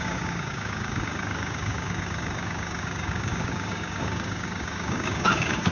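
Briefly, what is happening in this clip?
Sonalika tractor's diesel engine running steadily while its hydraulic tipping trolley dumps a load of soil.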